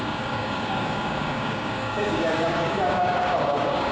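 Spindle motor spinning steadily at high speed during a balance check: a steady hum with several fixed whining tones. Its pulley is balanced within the standard vibration reading.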